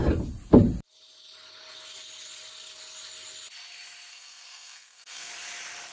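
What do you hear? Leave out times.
Pressed-steel toy parts clinking as they are handled on a wooden workbench.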